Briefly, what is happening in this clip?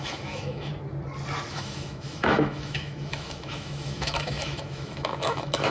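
Hands handling a plastic wireless mouse and its clear plastic packaging insert: scattered clicks, taps and light plastic knocks.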